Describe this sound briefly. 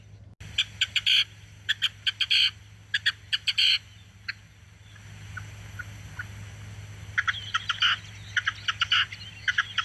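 Red-legged partridge calling: fast runs of short repeated notes in several bouts, with short pauses between them.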